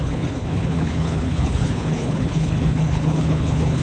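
A brief clatter as grated jaggery is tipped from a bowl into a stainless steel saucepan, followed by a steady low machine hum.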